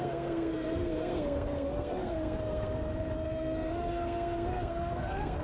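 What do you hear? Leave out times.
The Traxxas M41 RC speedboat's brushless electric motor and propeller whine, with the pitch rising and falling as the throttle changes, over a wash of water noise.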